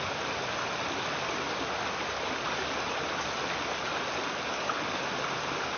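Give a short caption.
Shallow woodland creek running steadily over a small riffle: continuous rushing water.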